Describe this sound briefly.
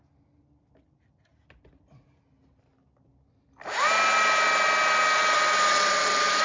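Battery-powered Stihl chainsaw ripping lengthwise along a log, a steady whine that wavers slightly under load.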